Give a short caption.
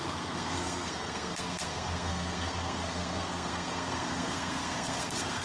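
Small petrol chainsaw engine running steadily at low speed.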